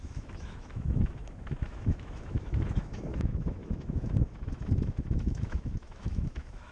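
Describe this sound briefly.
Mountain bike riding fast down a dirt singletrack, recorded from a helmet camera: wind buffeting the microphone, tyres on dirt and the bike rattling and knocking over bumps.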